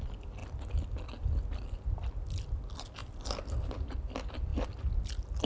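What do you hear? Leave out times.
Close-miked chewing of a mouthful of spicy rice-noodle salad, with crisp crunches and wet mouth clicks.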